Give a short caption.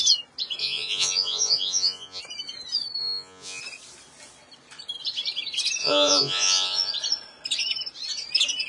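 Many caged songbirds, canaries and finches, chirping and twittering together in quick overlapping calls.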